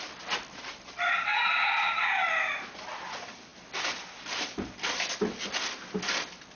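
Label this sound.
animal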